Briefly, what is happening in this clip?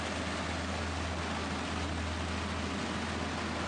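Small fishing boat under way: its engine running steadily with a deep low hum, under the rush of water churned up in the wake.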